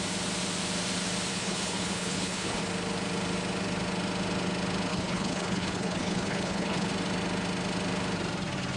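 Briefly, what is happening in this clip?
John Deere 6150R tractor's six-cylinder diesel engine running steadily while it hydraulically tips a loaded grain trailer.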